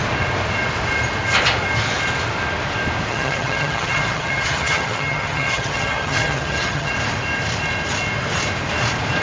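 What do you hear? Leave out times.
Double-stack intermodal container cars rolling steadily past on the rails: a continuous rumble and rattle with a thin steady high wheel squeal and occasional sharp clanks.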